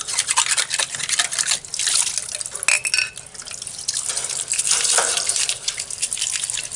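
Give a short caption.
A brush scrubbing the inside of a plastic bird drinking tube in rapid scratchy strokes, with tap water running and splashing into a basin.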